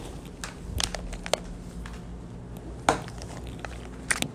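Power adapter and cables being handled and set down inside a cardboard box: scattered light knocks, clicks and rustles, a few sharper clicks among them.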